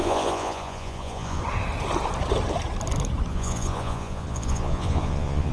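Wind buffeting the microphone, with water splashing as a hooked salmon thrashes at the surface near shore. About halfway through, several short high buzzes from the baitcasting reel's drag as line is pulled out.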